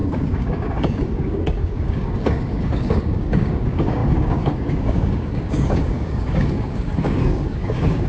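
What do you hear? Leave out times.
Loaded flatcars of a freight train rolling past close by: a steady low rumble of wheels on rail, with frequent sharp clicks as the wheels cross rail joints.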